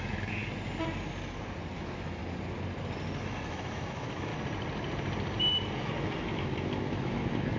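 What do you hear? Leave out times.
Busy street traffic: engines of buses, cars, motorcycles and three-wheeled auto-rickshaws running and passing, with several short horn toots.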